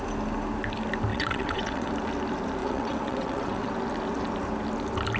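Brewed herbal tea poured in a thin steady stream through a stainless steel mesh strainer into a ceramic bowl, with a few small splashy ticks about a second in. Louder splashing comes near the end, and then the pour stops.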